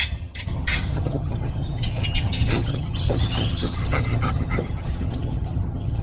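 Golden retriever puppy panting, over a low steady rumble that comes in under half a second in, with scattered small clicks and rustles.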